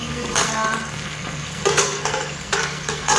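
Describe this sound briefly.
Marinated fish frying in a pan of hot oil, sizzling steadily.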